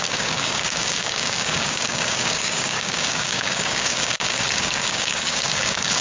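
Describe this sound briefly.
Hot cooking oil sizzling in a wok over a wood fire.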